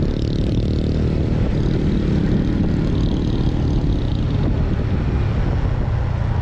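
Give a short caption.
Motorcycle engine running under way, heard from on the bike, its pitch shifting up and down several times with the throttle.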